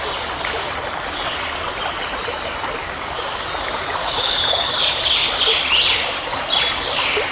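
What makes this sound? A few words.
stream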